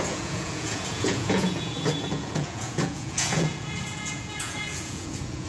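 A steady low mechanical rumble with irregular sharp metallic clanks, about half a dozen of them, from a TAKYO TK3000 banana-stem chopper and its steel blades.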